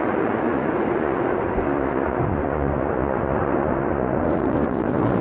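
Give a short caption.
Jet engines of a McDonnell Douglas MD-11 freighter running at high power as it rolls down the runway.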